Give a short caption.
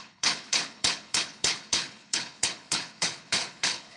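Hammer driving small nails through welded wire mesh into a wooden frame. A few separate blows come first.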